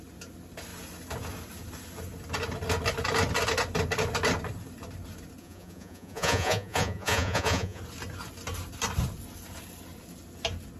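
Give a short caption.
Silicone spatula scraping and knocking in a nonstick frying pan as a quesadilla is worked and turned.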